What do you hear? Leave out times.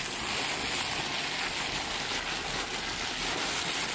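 Plastic courier mailer bag crinkling and rustling as it is handled and lifted, a continuous run of rustles with short sharper crackles.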